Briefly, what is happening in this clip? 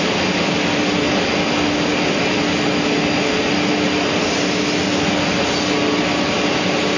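Beam panel saw running: a loud, steady machine noise with a constant hum, its blade motors spinning without a break.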